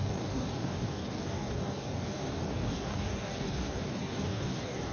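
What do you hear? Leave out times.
Steady, loud machine noise as a roller-blind fabric cutting machine runs.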